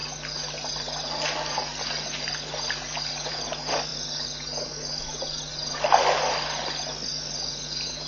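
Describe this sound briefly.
A steady, finely pulsing night chorus of crickets and other insects, over a steady low hum. Scattered short splashes and sloshes come from elephants drinking at the water's edge.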